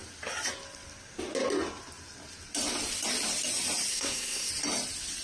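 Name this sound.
frying pan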